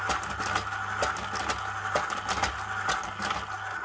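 ZCUT-2 automatic carousel tape dispenser running: a steady motor hum with a sharp click about two to three times a second as it cuts each piece of tape and indexes the carousel. It stops suddenly at the end.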